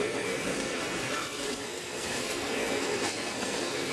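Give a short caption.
HO-scale slot cars running on the track: a loud, steady whir of small electric motors.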